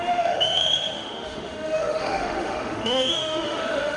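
Indistinct voices echoing in a large sports hall, with scattered thuds. Two long, steady, high tones sound about two and a half seconds apart.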